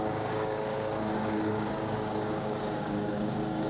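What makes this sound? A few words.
lawn mower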